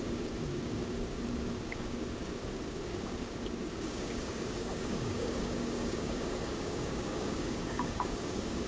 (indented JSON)
{
  "title": "Klondike Park Lake Ice Booms, Augusta, Missouri, USA - Ice Booms",
  "date": "2020-12-26 11:13:00",
  "description": "Hydrophone on frozen surface of lake. Ice booming. Water gurgling in ice as it is thawing. Mystery sound at 35s. Booms intensify at 55s. Labadie Energy Center hum.",
  "latitude": "38.58",
  "longitude": "-90.84",
  "altitude": "184",
  "timezone": "America/Chicago"
}